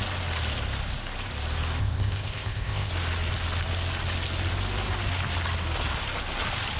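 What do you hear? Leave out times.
Land Rover Freelander 2 driving along a muddy dirt track, heard from a camera mounted low beside the front wheel. Uneven wind buffeting on the microphone rumbles over a steady rush of tyre and driving noise.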